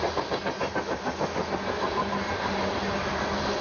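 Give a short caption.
Loaded coal hopper cars of a freight train rolling past on steel wheels, a steady heavy rumble and rattle. In a couple of stretches the wheels click over the rail joints in a quick even rhythm.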